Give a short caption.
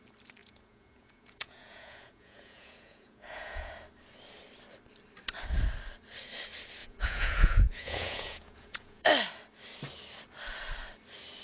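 Close-miked eating of very spicy Buldak stir-fried noodles: chewing, slurps and repeated hissing breaths drawn in against the heat, with light clicks of chopsticks.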